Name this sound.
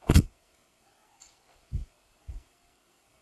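impact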